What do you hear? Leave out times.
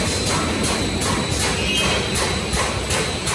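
Paper tube making machine running.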